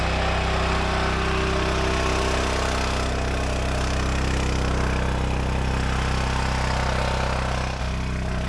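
Trash pump running steadily with its suction hose in a shallow puddle, drawing in air along with water. The intake is running dry: not enough water is reaching it to keep the pump fed.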